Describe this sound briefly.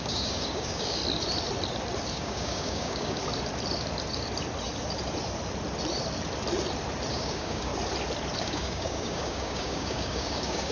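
Steady rush of river water churned by a large container ship's bow wave and wake.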